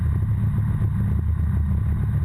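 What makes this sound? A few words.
aircraft engine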